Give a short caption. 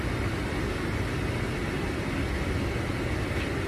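Steady low rumble and hiss of outdoor ambience on an open ship deck, with brief faint voices now and then.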